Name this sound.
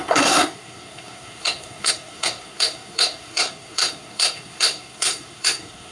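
metal tapping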